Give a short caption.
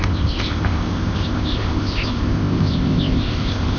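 Small birds chirping in quick, scattered short calls over a steady low background rumble.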